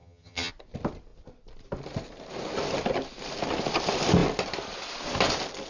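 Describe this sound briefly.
A large cardboard LEGO set box being opened by hand.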